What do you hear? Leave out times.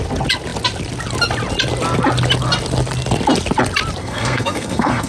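Domestic geese honking and ducks quacking in loud bouts of calls.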